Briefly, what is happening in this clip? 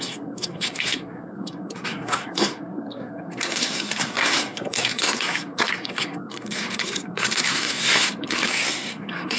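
Plastic vacuum-sealer bag crinkling and rustling in irregular bursts as it is handled and smoothed flat in the sealer's slot.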